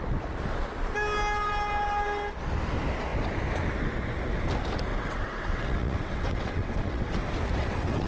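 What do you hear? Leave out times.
Road traffic and wind rumble heard while riding an e-bike on city streets.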